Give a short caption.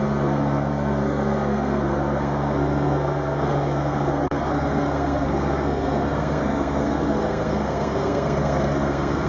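Agusta A109 twin-turbine air ambulance helicopter running with its rotors turning: a steady rotor beat over a high turbine whine that slowly creeps up in pitch.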